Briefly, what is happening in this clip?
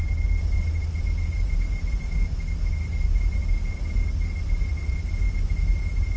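Steady noise from the nest-cam microphone: a low rumble and hiss with a constant thin, high-pitched whine over it. No eagle calls are heard.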